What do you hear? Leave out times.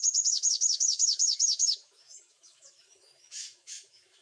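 Caged male olive-backed sunbird singing.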